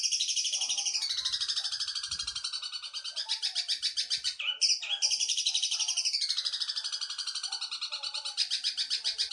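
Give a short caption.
Long-tailed shrike (candet) giving fast, harsh, stuttering chatter in the style of an Oriental dollarbird's call ('tembakan tengkek buto'). It comes in long runs, some phrases falling in pitch.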